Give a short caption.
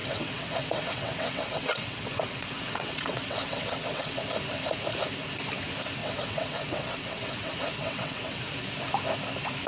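Knife chopping green vegetable stems on a wooden block.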